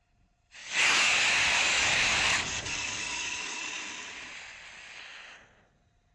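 Estes D12 model rocket motor firing about half a second in, heard up close from a camera mounted on the sled's front. It gives a loud rushing hiss for under two seconds, drops suddenly at burnout, then a softer rush fades out over about three seconds.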